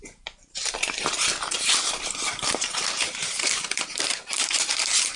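Plastic packet crinkling and rustling in the hands as it is worked open, with many small crackles and clicks; it starts about half a second in. The packaging is tucked shut and slow to get into.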